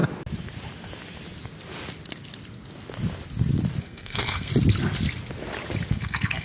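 A small river's water running and sloshing, with wind buffeting the microphone in irregular low gusts.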